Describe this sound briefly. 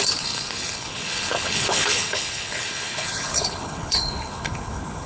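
Sausages sizzling in a steel frying pan, with a few sharp metal clinks.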